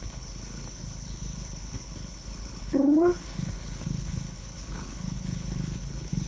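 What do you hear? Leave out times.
Domestic cat purring steadily.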